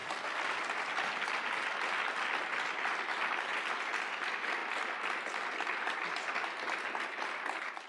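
Audience applauding at the end of a talk: steady, dense clapping that dies away near the end.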